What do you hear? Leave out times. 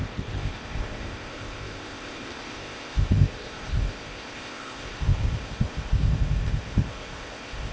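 Gusty wind buffeting the microphone in irregular low rumbles, over the faint steady rush of river water.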